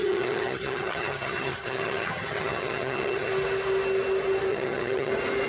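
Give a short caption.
A motor-driven machine running steadily.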